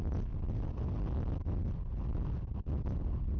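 Strong Santa Ana wind gusting across the microphone: a loud, low, buffeting rush that flutters without letting up.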